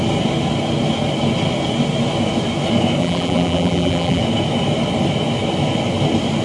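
Space heater running in a garage: a steady low rumble with a steady high whine on top.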